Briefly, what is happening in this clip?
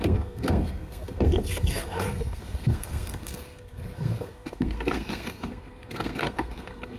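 Scattered knocks and clunks of someone moving about in a van and handling its doors.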